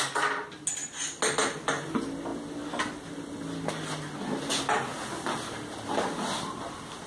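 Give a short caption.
Irregular light metallic clinks and knocks of hands working a bicycle's seatpost into the frame and handling its clamp.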